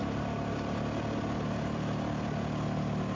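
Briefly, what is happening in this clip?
Side-by-side UTV engine running under load while driving up a shallow river bed, its pitch rising and falling with the throttle.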